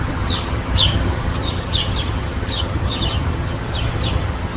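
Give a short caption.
Small birds chirping over and over.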